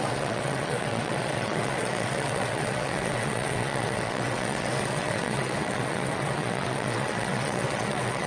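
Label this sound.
model train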